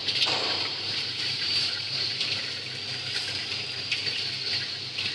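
Peanut sugar-coating machine running: a steady hiss with a low hum underneath, and a few light clicks as peanuts tumble against the stainless-steel pan and the stirring arm.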